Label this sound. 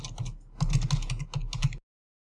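keyboard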